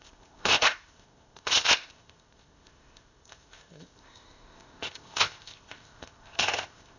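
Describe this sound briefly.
Tarot deck being shuffled by hand: about six short bursts of cards slapping and sliding, unevenly spaced.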